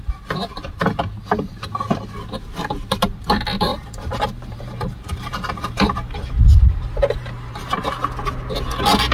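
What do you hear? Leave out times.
Hand work on a steering column: scattered clicks and taps of screws, a screwdriver and plastic trim covers being handled.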